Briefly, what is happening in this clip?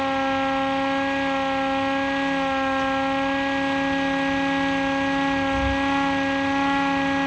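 Small red 12-volt motor siren sounding a steady wail.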